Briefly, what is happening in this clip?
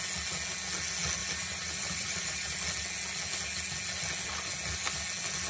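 A brief clatter.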